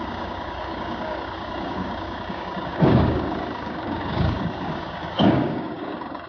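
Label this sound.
tractor engine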